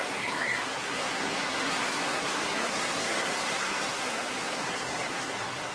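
Small sea waves washing steadily over a rocky shore, heard as an even hiss, with a couple of faint high chirps near the start.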